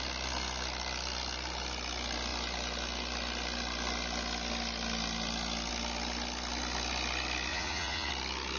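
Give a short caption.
Mahindra tractor's diesel engine running steadily under load as it hauls a heavily loaded sugarcane trailer over soft ploughed soil.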